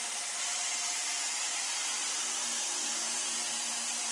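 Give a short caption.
A band saw runs steadily while its blade cuts through a birch wood handle blank.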